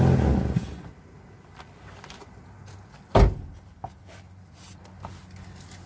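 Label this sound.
car exhaust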